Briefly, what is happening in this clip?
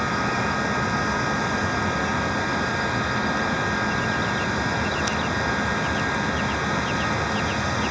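Steady, even rumble of a distant freight train led by EMD SD70M diesel locomotives, still far off down the track, blended with outdoor background noise.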